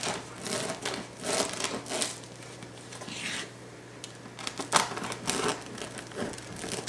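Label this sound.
bread knife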